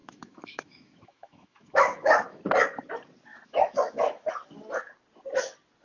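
Pet dog barking repeatedly, a quick run of barks starting about one and a half seconds in, alerting the household to someone arriving.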